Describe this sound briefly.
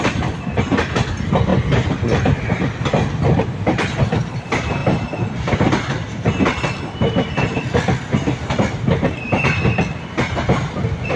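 Indian Railways sleeper-class passenger coaches rolling past, their wheels clattering over the rail joints in a steady run of clicks, with scattered brief high squeals.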